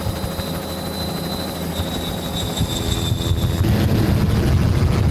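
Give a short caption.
Turbine-powered offshore race boats running flat out: a steady high turbine whine over a low engine rumble and water rush.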